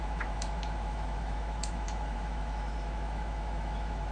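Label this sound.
handling clicks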